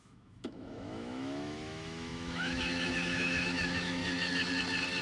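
A click, then a motor winding up to speed with a rising whine that levels off into a steady hum. A higher whine joins in a little under halfway through and the sound grows louder.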